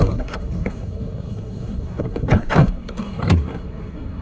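Steady low engine and road noise inside a pickup truck's cab on a gravel road, with several sharp knocks and clunks in the cab. The loudest come about two and a half and three and a half seconds in.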